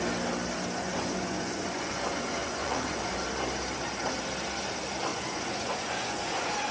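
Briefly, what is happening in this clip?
Chichibu Railway Deki 500 electric locomotive pulling away with a freight train of hopper wagons.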